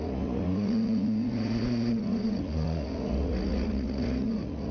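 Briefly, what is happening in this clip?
Audi Sport Quattro S1's turbocharged five-cylinder engine heard from inside the cabin, revving up and down repeatedly as the car is driven hard through the stage.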